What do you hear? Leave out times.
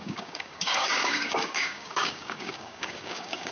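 Footsteps crunching on track ballast and light clinks of metal tools.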